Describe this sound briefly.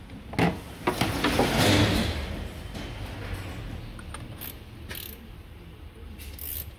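Hand tools and metal parts clinking against the engine.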